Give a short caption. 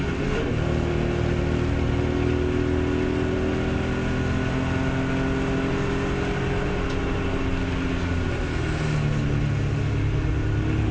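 BMW saloon race car's engine, heard from inside the stripped cabin, pulling hard under acceleration.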